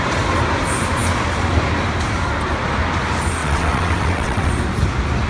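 A steady low mechanical hum with an even rushing noise over it, holding the same level throughout.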